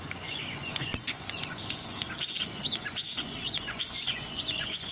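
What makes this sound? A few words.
bird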